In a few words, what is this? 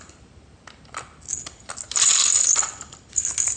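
beads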